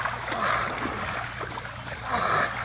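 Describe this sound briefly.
Shallow water sloshing and swishing as a push net is shoved through it by a wading man.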